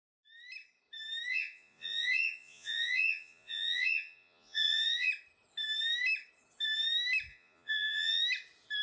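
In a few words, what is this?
jaguar, eagle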